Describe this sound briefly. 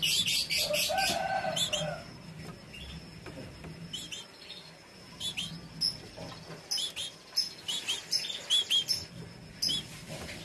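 Domestic canary singing.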